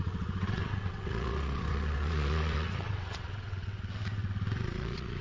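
Honda Dio scooter's single-cylinder four-stroke engine running, revving up about a second in as the scooter pulls away, then easing back to a steadier note.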